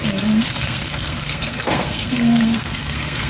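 Sardines and fermented black beans sizzling in hot oil in a wok while a spatula stirs and scrapes through them, with many small crackles and clicks and one sharp knock about one and a half seconds in.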